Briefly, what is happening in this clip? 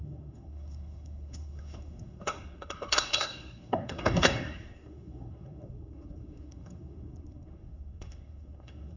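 Metal clanks and knocks from a welded square-tube steel wheel jack being handled and fitted to an aircraft wheel's axle. They come in three clusters.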